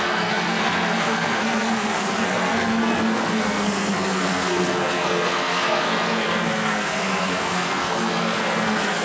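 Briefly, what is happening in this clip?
Several Formula 4 single-seaters' turbocharged 1.4-litre four-cylinder engines running hard at racing speed: a steady, loud engine drone whose pitch drifts up and down as the cars go through the corners.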